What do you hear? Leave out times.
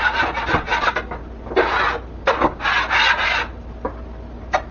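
A drywall knife scraping over a drywall ceiling in repeated rough strokes, knocking down dried bumps of old mud before taping and coating.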